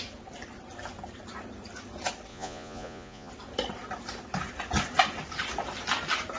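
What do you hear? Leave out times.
Dogs eating from stainless steel bowls: faint, irregular crunching and clinks.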